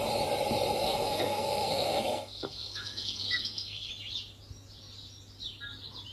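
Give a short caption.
Coleman NorthStar lantern burner hissing steadily.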